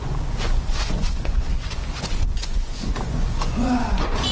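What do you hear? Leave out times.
Homemade steel car rotisserie on large casters, loaded with a car body shell, being pushed across a rough gravel yard: the wheels crunch and rattle over the stones, with irregular clicks and knocks from the frame.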